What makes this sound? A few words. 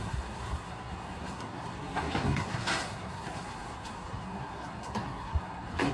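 bin lorry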